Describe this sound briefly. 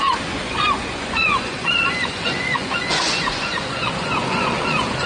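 A flock of birds calling.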